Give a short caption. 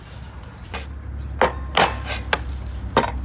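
Cleaver chopping the claw tips off raw chicken feet on a wooden cutting board: a long run of sharp, irregularly spaced knocks.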